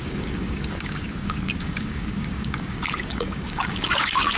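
Shallow water splashing from about three seconds in, as a small wild carp released by hand is let go and swims off. Before that there are only faint scattered ticks of light rain on the water.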